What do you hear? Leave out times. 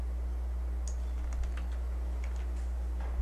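Scattered faint clicks of a computer mouse and keyboard while a password is copied from a text note and pasted into a web form, over a steady low hum.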